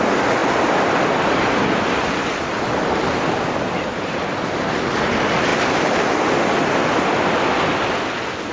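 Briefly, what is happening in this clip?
Sea surf.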